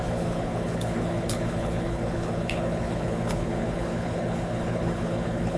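Steady low mechanical hum, with a few faint light clicks as a small lip-stain tube is handled.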